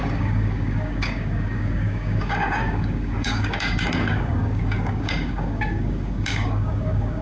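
Glass stirring rods clinking and tapping against glass beakers, in scattered sharp ticks with a quick cluster of them around the middle. A steady low hum runs beneath.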